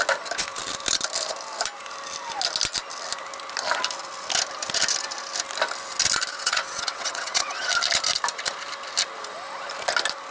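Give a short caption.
Scattered metallic clicks, clinks and knocks of tools and parts as a rear differential is unbolted and lowered out from under a car's four-link rear suspension.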